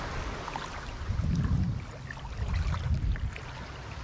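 Small waves and shallow sea water sloshing around a person wading, with two louder low surges about a second and a half and three seconds in.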